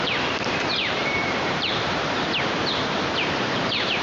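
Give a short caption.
Birds calling in the bush before dawn.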